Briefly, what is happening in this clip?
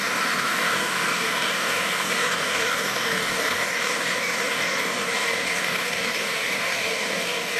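3D-printed radio-controlled IS-1 model tank driving on grass, running steadily with a mechanical whine.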